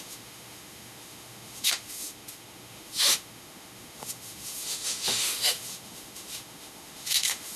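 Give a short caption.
Athletic tape being pulled off the roll in short ripping sounds, about a dozen at irregular intervals, as it is wrapped around an ankle.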